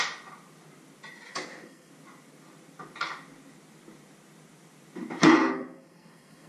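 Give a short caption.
Kitchen clatter.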